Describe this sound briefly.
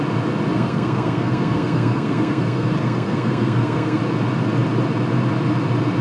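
Chinese diesel air and water heater running at maximum power: a steady combustion and blower noise.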